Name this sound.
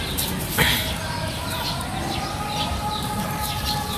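bird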